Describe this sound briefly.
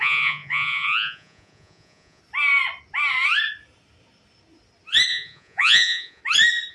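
Pet parakeet calling repeatedly: a quick run of about seven calls, a pause, two more.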